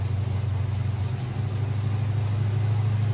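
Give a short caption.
Chevy Nova engine with a new Quick Fuel Brawler carburetor, intake and valve covers, running on its first start-up in a long while.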